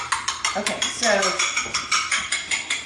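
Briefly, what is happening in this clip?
A metal fork beating eggs in a glass bowl.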